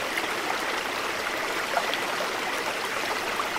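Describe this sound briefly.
Steady rush of flowing river water, even throughout, with a faint steady high note running through it.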